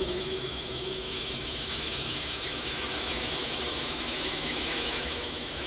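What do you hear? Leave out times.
Water from a shower running steadily as the shower is rinsed down, washing cleaning product off the walls.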